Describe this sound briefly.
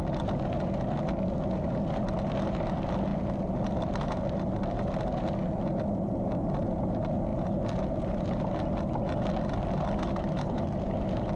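Steady rushing noise of a bicycle in motion on a rail trail: tyres rolling and wind, with many small clicks and rattles from the bike throughout.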